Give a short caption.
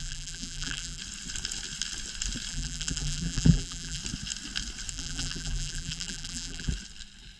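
Underwater reef ambience heard through an underwater camera: a steady crackling hiss typical of snapping shrimp, with a few dull low knocks.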